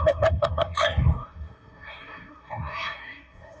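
A girl laughing in a quick run of about seven bursts over the first second, then fainter chatter from other girls in the background.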